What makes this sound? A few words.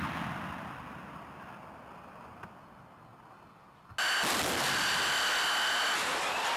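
tank gun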